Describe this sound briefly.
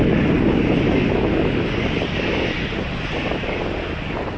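Steady rushing of a small creek with wind on the microphone.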